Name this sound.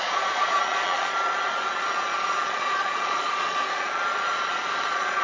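heat gun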